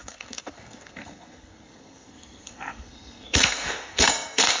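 Three gunshots fired at a steel target, in quick succession about half a second apart, starting a little after halfway through. Each shot trails off briefly.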